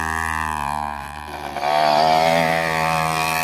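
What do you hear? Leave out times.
Small two-stroke engine of an E-Ton TXL 50 mini ATV revving up and down as it rides a rough dirt track, easing off the throttle briefly a couple of times.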